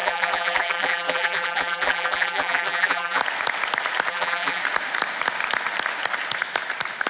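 A large audience applauding: many people clapping at once, a dense steady patter of claps that eases off slightly near the end.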